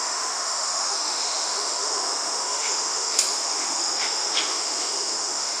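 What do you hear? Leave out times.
Steady high-pitched chorus of insects, with a few brief sharp clicks.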